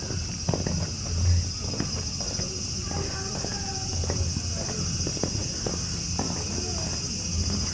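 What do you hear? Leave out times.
A steady, high-pitched chorus of chirring insects, with faint voices and scattered soft footsteps beneath it.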